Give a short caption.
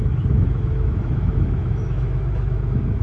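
Diesel farm tractor engines running, a steady low drone with a faint rumble.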